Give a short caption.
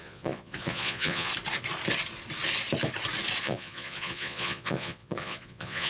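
A metal balloon whisk beating a thick butter, sugar and egg cake batter by hand in a mixing bowl: irregular clicks and taps of the wires against the bowl over a continuous wet scraping.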